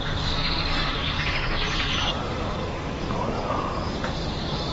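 Birds chirping over steady outdoor background noise, busiest in the first two seconds, then fainter calls.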